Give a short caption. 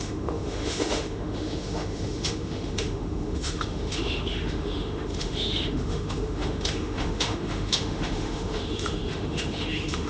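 Fingers mixing rice and fish curry on a plate: soft wet clicks and squishes, irregular throughout, over a steady low hum.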